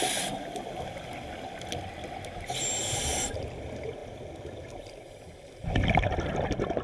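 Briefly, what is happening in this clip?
Scuba regulator breathing heard underwater: two short hissing inhales through the demand valve.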